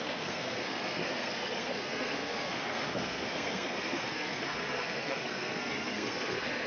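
Steady rush of a shallow rocky stream flowing, cutting off abruptly near the end.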